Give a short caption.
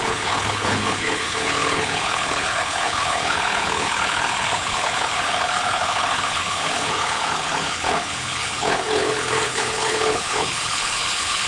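Handheld power tool running steadily against the BMW 328i's exhaust pipe under the car, the exhaust being cut and worked on to delete the muffler and resonator.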